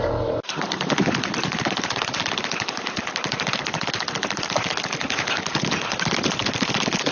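A brief steady hum that cuts off under half a second in, followed by a dense, fast, irregular run of sharp clicks and crackles.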